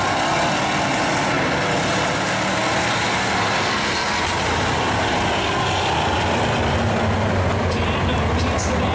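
Engines of several bomber-class stock cars running on the track, a loud, steady mix of engine noise whose low drone grows stronger in the second half.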